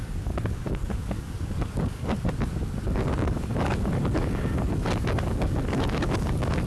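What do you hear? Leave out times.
Heavy wind buffeting and crackling on the microphone of a camera riding on a moving motorbike, with a steady low rumble of the motorbike and the traffic around it underneath.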